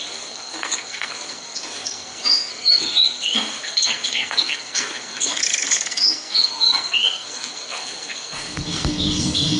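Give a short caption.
Malaysian pied fantail singing: several phrases of high, squeaky notes, each run stepping downward in pitch, over a steady high insect drone.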